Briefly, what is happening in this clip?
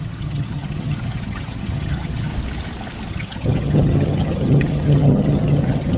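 Heavy rain falling steadily during a thunderstorm.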